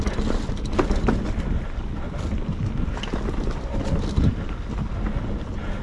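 Mountain bike riding a dirt forest singletrack: tyre and drivetrain noise with wind on the microphone, broken by short rattles and knocks as the bike goes over bumps.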